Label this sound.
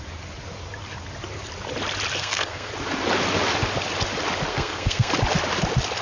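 swimmer splashing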